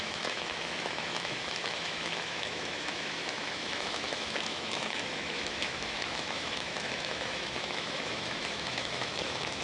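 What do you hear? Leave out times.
Chorizo frying in hot oil in an enamel pan, a steady sizzle with scattered small crackles.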